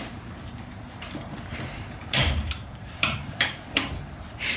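Socket wrench tightening lug nuts on a steel wheel: a series of sharp metallic clicks and clinks, about six of them, mostly in the second half.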